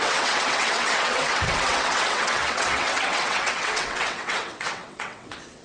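Audience applause in a hall, thinning to a few scattered claps and dying out near the end.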